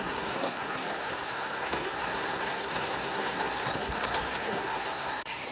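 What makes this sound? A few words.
ambience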